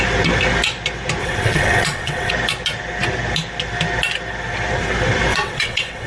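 A kitchen utensil clinking and tapping against a bowl or cake tin in a quick, irregular run of sharp knocks, a few a second.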